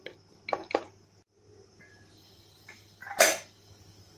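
A few light knocks of a spatula against a pressure cooker pot in the first second, then a single short, loud burst about three and a half seconds in.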